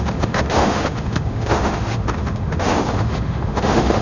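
Soft, irregular footsteps on a thin layer of snow over grass.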